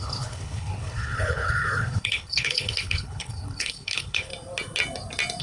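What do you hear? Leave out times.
Mustard seeds sizzling in hot sesame oil in an uruli.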